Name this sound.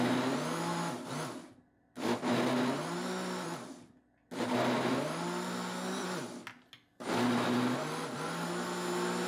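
blender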